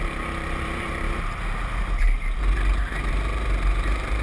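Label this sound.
kart engine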